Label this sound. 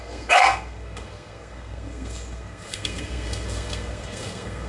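puppy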